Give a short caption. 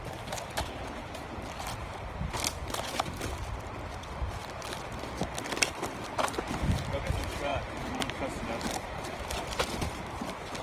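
Footsteps crunching over wood chips, twigs and crusted snow, with scattered snaps and knocks of branches.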